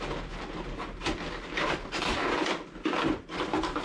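Cardboard box and plastic wrapping rustling and crinkling as a toy RC dump truck is unpacked by hand, with louder crinkles about two and three seconds in.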